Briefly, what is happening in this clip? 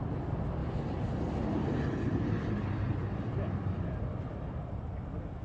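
Steady low traffic rumble with indistinct, murmured voices.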